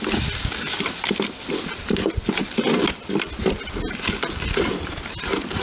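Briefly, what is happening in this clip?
Wooden spoon stirring a thick flour-and-water paste in the pot of an old deep fryer, with irregular wet squelches and scrapes against the pot. The flour is being cooked into hot water as the binder for homemade paint.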